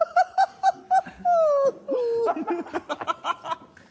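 High-pitched squealing laughter in quick short bursts, about five a second, broken in the middle by two long falling wails.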